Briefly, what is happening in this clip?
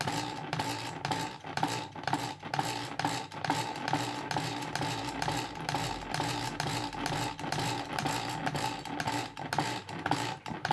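Scratch-built half beam electromagnet engine running, a steady rhythmic clicking and clatter of its beam, contacts and flywheel over a steady hum. It is only just running, with dirty, grubby contacts and a loose, wobbly frame.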